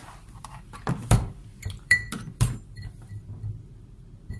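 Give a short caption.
A spoon knocking and scraping against a pan as cooked mixed vegetables are spooned out.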